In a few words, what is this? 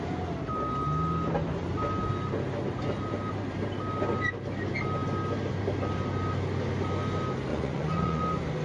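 bulldozer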